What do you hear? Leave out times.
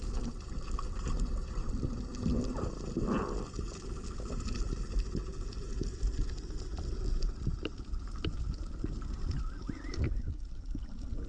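Underwater audio picked up through a camera's waterproof housing while diving.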